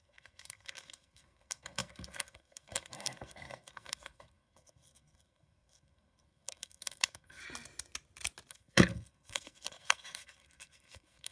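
Foil Pokémon Rebel Clash booster pack being cut open with scissors and crinkled as it is handled, in short bursts with a pause in the middle. A sharp click about eight and a half seconds in is the loudest sound.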